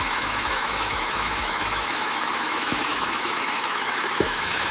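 Electric hand blender with a whisk attachment running steadily at one speed, beating egg-and-sugar sponge batter as flour is worked in.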